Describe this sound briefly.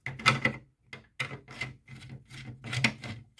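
Quick, irregular clicks and knocks of a screwdriver working a screw out of the plastic Land Rover Discovery 4 centre console at the handbrake switch.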